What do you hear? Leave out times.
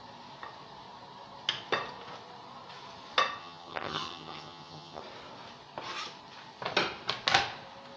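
Kitchen knife slicing a cucumber on a plastic cutting board.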